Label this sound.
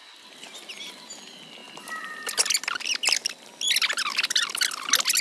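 animal calls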